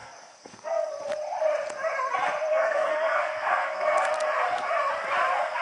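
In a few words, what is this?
beagle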